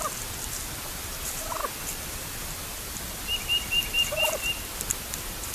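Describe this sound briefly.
Wild turkey gobblers gobbling.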